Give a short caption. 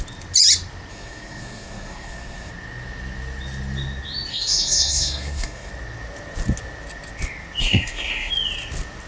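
Female double-collared seedeater (papa-capim) calling.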